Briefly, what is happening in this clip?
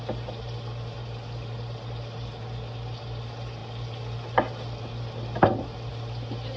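Food frying in hot oil, a steady sizzle with a low hum underneath.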